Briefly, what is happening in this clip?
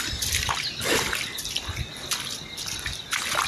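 Shallow runoff floodwater trickling over a flooded dirt path, quiet, with scattered small irregular splashes and drips.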